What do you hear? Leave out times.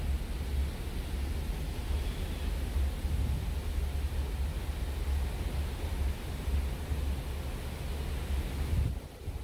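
Wind buffeting the microphone as a steady low rumble, over the wash of the sea along a ship's side.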